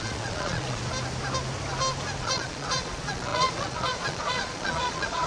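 A flock of birds calling: many short calls repeated and overlapping all through, over the steady rush of a shallow stream.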